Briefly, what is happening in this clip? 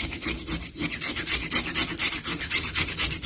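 A small hand tool scraping rust off the iron housing and horseshoe magnet of a Webster oscillating low-tension magneto, in rapid, continuous strokes.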